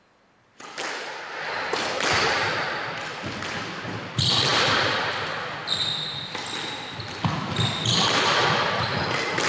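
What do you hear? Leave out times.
Squash rally.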